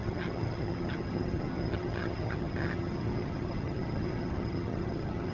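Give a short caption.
Diesel locomotive of an approaching CN intermodal freight train, its engine giving a steady low drone.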